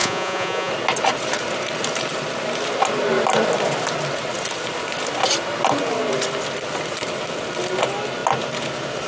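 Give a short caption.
Yellow foam craft petals being handled and nested together by hand: scattered light clicks and taps at irregular intervals, with a few faint squeaks of foam rubbing on foam.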